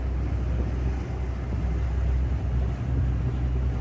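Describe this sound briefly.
Motor yacht under way: the steady drone of its engines, with water rushing along the hull and wind buffeting the microphone.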